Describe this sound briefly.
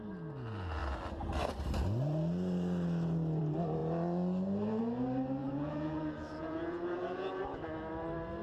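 Superbike race motorcycles at full racing pace passing one after another.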